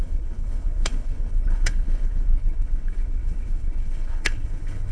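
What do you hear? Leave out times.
Electrical relays of the Blinkenlights light installation clicking as they switch the lamps on and off: sharp clicks in quick runs of several, at irregular intervals, over a steady low rumble.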